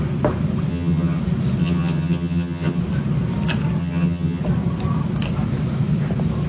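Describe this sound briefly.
Steady low room hum with scattered small clicks and taps of paintbrushes and painting supplies being handled at a table.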